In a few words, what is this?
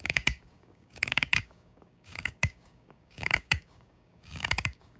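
carving knife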